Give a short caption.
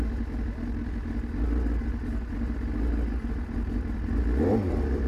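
A superbike's inline-four engine runs at low revs at walking pace in traffic.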